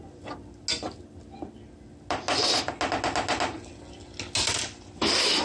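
Wooden spoon knocking and scraping against a saucepan while stirring buttered peas: scattered knocks, a quick run of about seven taps a little past the middle, and a short scrape near the end.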